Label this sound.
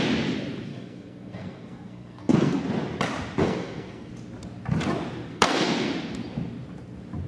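baseball catch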